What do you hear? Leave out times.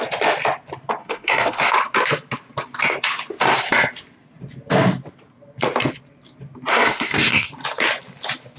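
Crinkly plastic wrapping being torn and scrunched by hand, in irregular crackling bursts with short pauses, as a sealed box of trading cards is unwrapped.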